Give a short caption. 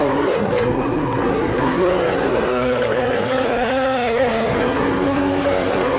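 Ferrari 430 Scuderia's 4.3-litre V8 at full throttle, heard from inside the cabin.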